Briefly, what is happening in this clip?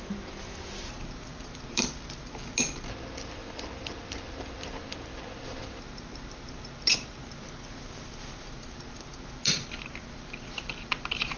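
Sharp metallic clicks as parts of a Seiko 6309-7290 diver's watch are handled and fitted into its steel case: four separate clicks spread apart.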